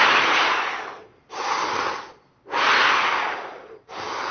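A man breathing deeply and audibly through the mouth as a brass player's breathing exercise: two full breaths, each a loud rush of air that fades, followed by a softer one.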